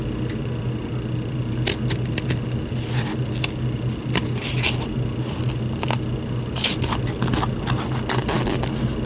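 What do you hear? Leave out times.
Scissors cutting slowly through medium-weight cardboard: irregular snips and short crunches in scattered clusters, with pauses as the piece is turned. The user thinks the blades might be getting dull and due for sharpening.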